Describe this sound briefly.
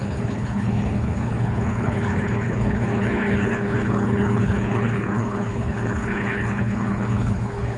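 Powered parachute's engine and propeller droning steadily in flight, an even, low hum whose upper tones swell and fade gently.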